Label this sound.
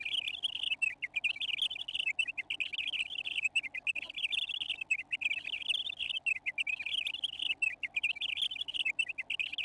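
marker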